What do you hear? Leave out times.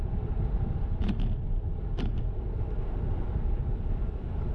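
Steady low rumble of wind and tyre noise on a bicycle-mounted GoPro while riding on a paved road.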